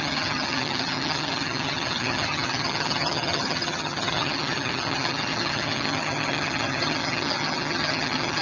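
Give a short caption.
Mahindra Arjun Novo tractor's diesel engine running steadily.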